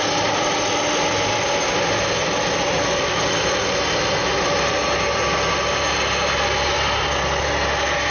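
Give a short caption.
Boeing 747-400's four turbofan engines running at taxi power as the jet rolls slowly past close by.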